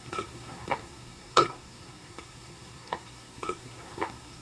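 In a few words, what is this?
gulping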